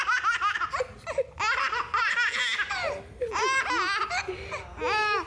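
A baby laughing hard, in four bursts of quick, high, chopped laughs with short breaths between them.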